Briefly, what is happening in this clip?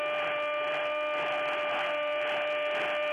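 Radio football commentator's drawn-out goal cry.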